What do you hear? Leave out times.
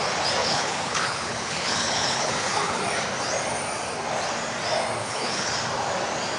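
Several electric RC off-road buggies racing together on a carpet track in a sports hall.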